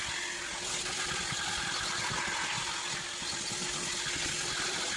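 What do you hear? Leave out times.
Vacuum cleaner running steadily through a hose, with a rubber scraper rasping across the van's floor carpet every now and then.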